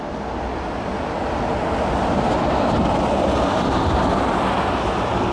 Soundscapes > Urban
Bus driving by recorded on an iPhone in an urban area.
bus, transport, vehicle